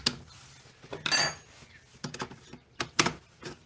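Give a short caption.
Screwdriver working the small screws that hold the red lens to a plastic scooter trunk lid: a string of sharp clicks and scrapes of metal on screw heads and plastic.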